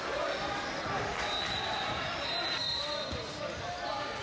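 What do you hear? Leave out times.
Busy sports-hall hubbub: many overlapping voices of players and spectators, with balls bouncing on the hardwood court as scattered sharp knocks and a few brief high-pitched squeaks.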